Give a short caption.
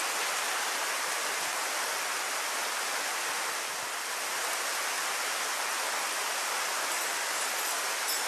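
Steady rush of a flowing stream.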